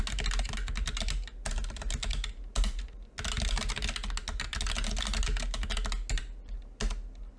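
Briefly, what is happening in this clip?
Fast typing on a Roccat Vulcan II Mini 65% keyboard with Titan II optical linear switches and low-profile keycaps.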